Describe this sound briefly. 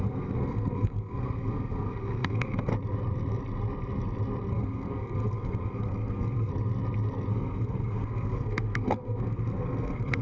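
Steady low rumble of wind buffeting a handlebar-mounted GoPro on a moving bicycle, mixed with tyre noise on a paved path.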